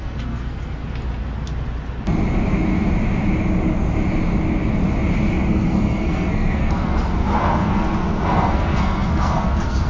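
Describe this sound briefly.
Cabin running noise of a Shinkansen bullet train.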